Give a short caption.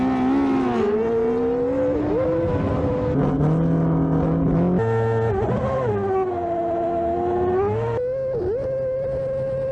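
High-revving racing engines revving and accelerating, their pitch rising and falling repeatedly.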